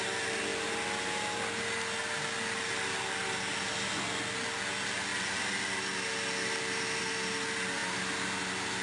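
Vacuum cleaner running steadily across carpet with a constant motor whine, then switched off and winding down, its pitch falling, near the end.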